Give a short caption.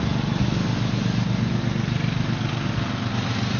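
Ride-on lawn mower engine running steadily while mowing.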